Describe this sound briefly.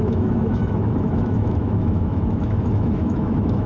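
Steady road and engine noise of a moving car heard from inside the cabin, a constant low rumble.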